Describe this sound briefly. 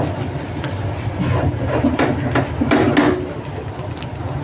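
Kitchen utensils and containers knocking and clinking against a pan at the stove.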